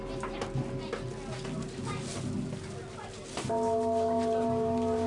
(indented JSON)
{
  "title": "Tachiki Kannon Anyo-Ji - New Years Gongs at Tachiki Kannon",
  "date": "2019-01-27 16:00:00",
  "description": "Tachiki Kannon is a temple/shrine in the city of Otsu. The temple is located at the top of a hill reached by climbing hundreds of steep stone steps.\nEvery Sunday during the first month of the year the temple is open and active for bestowing new year's luck. By custom every person in the neighborhood is supposed to visit to the temple during this time.\nIn the main area worshippers line up to offer money and obeisances to an incense clouded shrine in which Shinto priests are wailing on an array of gongs, drums and chimes. It is hard to be in this area for more than a few minutes as the sound is nearly deafening.",
  "latitude": "34.92",
  "longitude": "135.91",
  "altitude": "239",
  "timezone": "GMT+1"
}